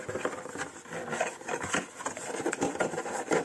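A sealed plastic bag full of LEGO bricks being handled and set down: the plastic crinkles and loose bricks shift inside, heard as scattered soft clicks and rustles, with a few sharper clicks in the second half.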